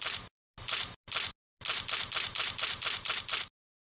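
Camera shutter clicking: three single shots spaced about half a second apart, then a quick run of about eight shots at roughly four a second that stops shortly before the end.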